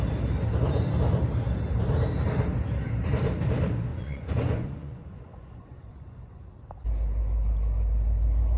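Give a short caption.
A train crossing a steel truss railroad bridge: a loud, steady rumble of wheels on the rails with repeated clacks over the rail joints.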